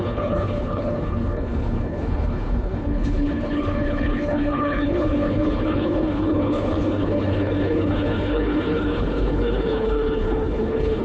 Ville Nouvelle, Tunis, Tunesien - tunis, cathedral, de st vincent de paul
Inside the Church hall. The sound of a choir recording that is being play backed inside and echoes inside the cathedral. At the end the traffic noise from outside slowly creeps into the hall again.
international city scapes - social ambiences and topographic field recordings
Tunis, Tunisia